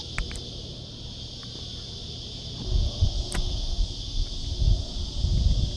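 A steady, high-pitched insect chorus drones on without a break. From about two and a half seconds in there is a low rumbling noise, and a few sharp clicks are heard, one about half a second in and another about three and a half seconds in.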